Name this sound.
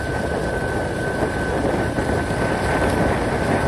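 vehicle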